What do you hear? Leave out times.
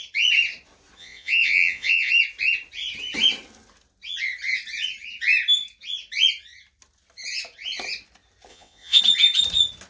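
Red-rumped parakeets calling in runs of short, sharp chirps while being caught and shut in a carrying box.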